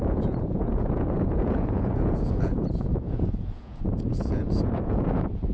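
Wind buffeting the microphone: a loud, low rumbling noise that drops away briefly about three and a half seconds in.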